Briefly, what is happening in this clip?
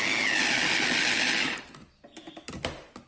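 Electric mini food chopper running, chopping tomato and green pepper pieces.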